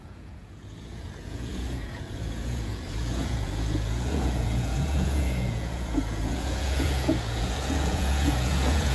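Mahindra Thar's engine working steadily as the 4x4 climbs a rutted dirt trail, growing louder over the first few seconds as it nears, with a few short knocks about six and seven seconds in.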